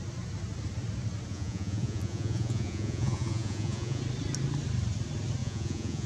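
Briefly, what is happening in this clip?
A steady low engine rumble, running evenly throughout.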